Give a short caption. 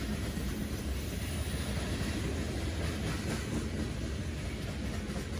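Freight train cars rolling past close by: a steady rumble of steel wheels on rail.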